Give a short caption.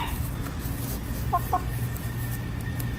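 Domestic chickens calling while foraging on grass.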